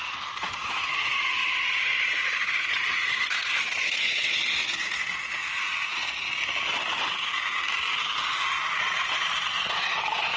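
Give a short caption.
Battery-powered Tomy toy train engines running on plastic track: a steady high-pitched motor whine with occasional sharp plastic clicks.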